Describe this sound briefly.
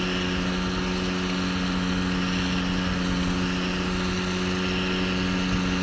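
Flex-wing microlight trike's engine and propeller running steadily in level cruise: a constant, unchanging drone, with wind noise rushing over the microphone.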